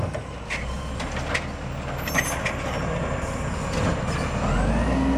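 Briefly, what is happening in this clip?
Automated side-loader garbage truck working its hydraulic arm.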